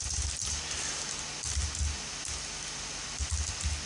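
Typing on a computer keyboard: several short bursts of keystrokes with brief pauses between them.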